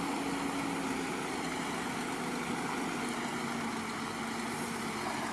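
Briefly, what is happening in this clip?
Diesel engine of a heavily loaded logging truck running at low revs while it creeps around a tight bend, its pitch rising and falling slightly as the driver works the throttle.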